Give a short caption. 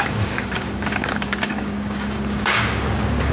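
Scattered clicks, taps and rustling of a hand and a handheld camera moving among the parts under a car.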